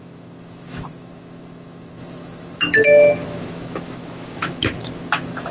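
macOS Installer's completion chime: a short pitched ding about three seconds in, as the installation finishes successfully. It is followed by several soft clicks.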